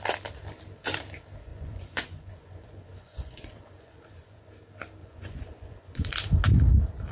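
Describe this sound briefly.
Thin cardboard craft sheet being handled and folded.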